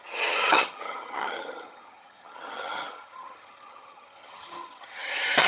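A person breathing close to the microphone: a few soft, noisy breaths, the longest near the end.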